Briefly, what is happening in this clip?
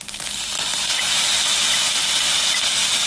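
Fried rice sizzling in a hot frying pan.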